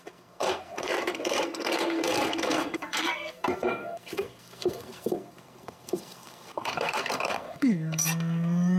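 Wet slaps and irregular knocks and clinks as sticky meat paste is handled and packed into the stainless steel canister of a sausage stuffer. Near the end a man's voice holds a low hummed note for about a second and a half, rising at the finish.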